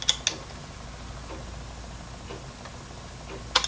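Small sharp plastic clicks and ticks from a precision screwdriver working a trimmer pot on the back of a handheld Cen-tech multimeter: a short cluster of clicks at the start and another just before the end, with faint ticks between.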